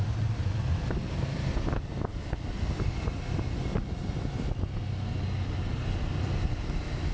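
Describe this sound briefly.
Ducati Scrambler's L-twin engine running under way, its note rising and falling with the throttle, with wind rushing over the microphone.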